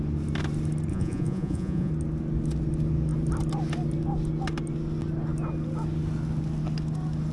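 An engine running at a steady pitch, with scattered small clicks and taps over it.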